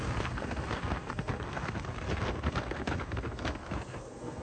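Wind buffeting the microphone aboard a motorboat running across a lake, with the boat's engine and the splash of water beneath it.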